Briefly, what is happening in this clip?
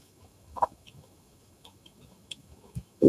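Close-miked chewing and wet mouth sounds of someone eating rice and fish with their fingers, with many small clicks and smacks.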